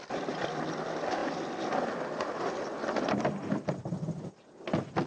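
Skateboard wheels rolling over a rough asphalt court, a steady rumble that stops about four and a half seconds in. Sharp clacks of the board hitting a plywood ramp come in the second half.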